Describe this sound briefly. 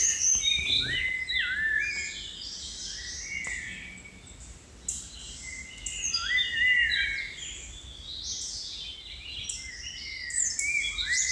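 Several birds calling at once.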